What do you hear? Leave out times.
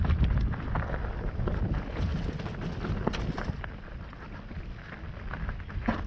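Wind buffeting the microphone of a mountain-biker's action camera during a descent, over the clicks and knocks of the bike rattling across rough trail.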